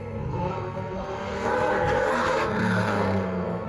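Racing touring car's engine at full throttle as the car approaches, rising in pitch and growing louder to a peak about halfway through, then easing off.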